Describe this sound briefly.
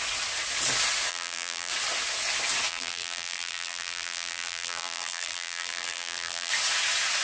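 Raw chicken pieces going into hot oil in a steel wok and sizzling.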